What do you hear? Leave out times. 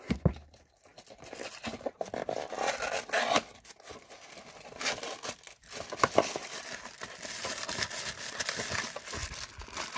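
Small cardboard box being cut and torn open with a blade.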